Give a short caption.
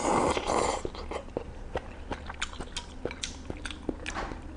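Close-up mouth sounds of chewing and crunching crisp hotpot greens (water spinach).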